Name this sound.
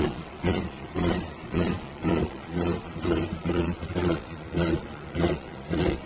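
diesel engine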